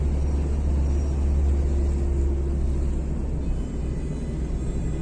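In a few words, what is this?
car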